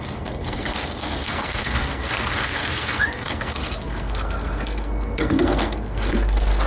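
Aluminium foil crinkling as hands grip a foil sling and lift and lower a loaded cooking basket, with a few light knocks.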